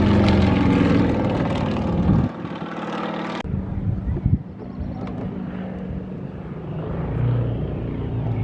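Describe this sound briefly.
Propeller-driven aerobatic plane flying a smoke-trailing display, its engine note repeatedly rising and falling in pitch as it climbs, dives and passes.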